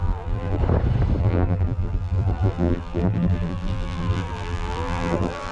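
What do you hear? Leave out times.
Wind buffeting the microphone, over the faint whine of an RC speedboat's 1800 kV brushless motor (ProBoat Impulse V3 on 6S) running out on ocean waves, its pitch dipping and rising with the throttle.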